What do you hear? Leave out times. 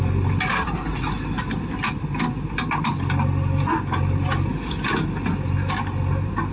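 JCB backhoe loader's diesel engine running steadily as the backhoe swings and digs, with many sharp knocks and clatters of the bucket on stony soil.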